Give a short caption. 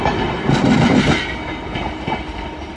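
Passenger coaches of a diesel-hauled train rolling past.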